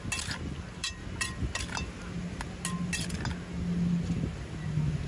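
Metal spoon clinking and scraping against a stainless steel mixing bowl as a spicy salad is tossed and scooped out. There are about a dozen short, ringing clinks at uneven intervals, over a low background hum.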